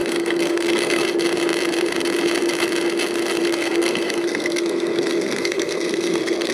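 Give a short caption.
Electric arc welding with a small inverter welder on a steel tine mounting plate: a steady crackling sizzle of the arc over a steady hum.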